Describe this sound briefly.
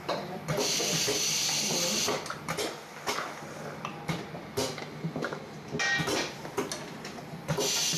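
Pneumatic ice cream cup-filling machine cycling.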